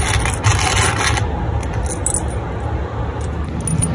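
Loose steel pocket-hole screws clinking and rattling against each other in a plastic screw-kit compartment as a hand stirs through them, busiest in the first second and a half, then a few scattered clicks. Faint.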